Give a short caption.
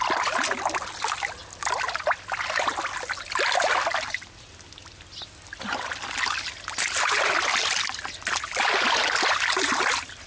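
Hands splashing and sloshing in shallow muddy water.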